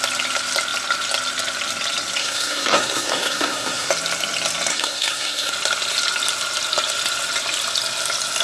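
Beef chunks sizzling and crackling in hot oil and bacon grease in an enameled Dutch oven, with many small pops: the meat is being seared brown in a batch. A single sharp knock about two and a half seconds in.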